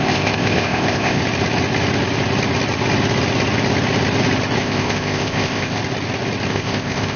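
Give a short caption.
Large band sawmill running steadily, its blade sawing through a log as the carriage feeds it.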